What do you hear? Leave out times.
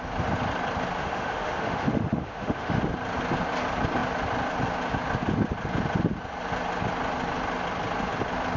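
A steady engine drone like heavy machinery idling.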